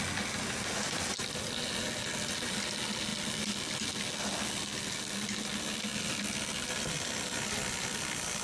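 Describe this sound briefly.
Model train rolling along the track toward the microphone: a faint, steady hiss of wheels and motor over a low hum, with scattered sharp clicks.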